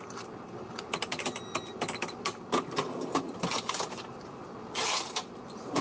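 Goods being handled at a shop counter: a run of light clicks and rustles, with a louder rustle about five seconds in.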